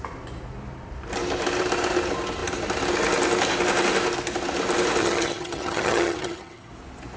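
Electric sewing machine stitching back and forth through canvas and webbing to lock the seam. It starts about one and a half seconds in and stops near the end.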